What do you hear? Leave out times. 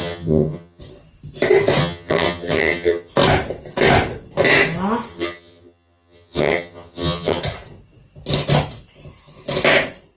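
Kitchen knife chopping an onion on a wooden cutting board.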